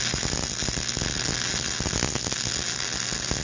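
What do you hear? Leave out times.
MIG (GMAW) welding arc on mild steel, fed with 0.035-inch ER70S-6 wire: a steady crackling sizzle with fine rapid pops as one continuous bead is run.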